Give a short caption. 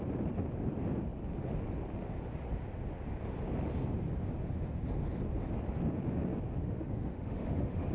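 Steady rush of flight airflow buffeting a paraglider's harness-mounted camera microphone: low wind noise with no let-up.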